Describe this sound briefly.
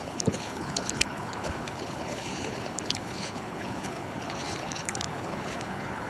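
Steady rush of a small river, with scattered faint clicks and taps over it.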